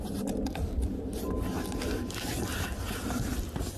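Hands handling a cardboard shipping box and picking at its packing tape: faint scrapes and small taps on the cardboard over a steady low rumble.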